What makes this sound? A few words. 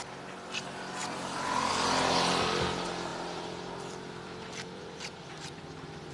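passing vehicle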